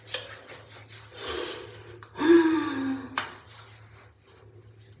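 A person's breathy intake of breath, then a short breathy vocal sound like a gasp, falling in pitch, about two seconds in. A faint steady low hum runs underneath.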